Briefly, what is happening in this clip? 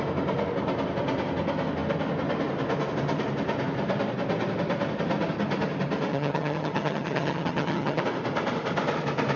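DM&IR 332, a 1906 2-8-0 Consolidation steam locomotive, chugging hard up a grade with loud, rapid exhaust.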